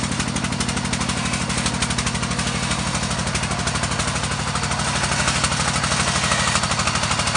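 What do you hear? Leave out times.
Single-cylinder diesel engine of a two-wheel-tractor công nông farm truck chugging steadily under load as it hauls a full trailer of sacks uphill, a rapid even run of exhaust beats.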